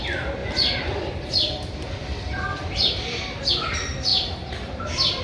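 Small bird chirping over and over, each note a quick downward sweep, about one or two a second.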